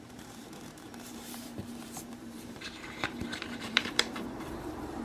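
Metal door lock cylinder parts handled by hand on a wooden tabletop: faint scraping and rubbing, with a few light clicks in the second half, the loudest two in quick succession.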